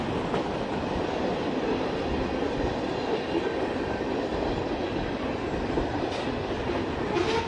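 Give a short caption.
Freight train cars rolling past close by: a steady rumble of steel wheels on rail with the clickety-clack of wheels over rail joints.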